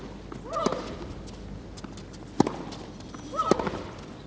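A tennis rally: rackets striking the ball about once a second, with a short rising-and-falling grunt from one player on two of the shots.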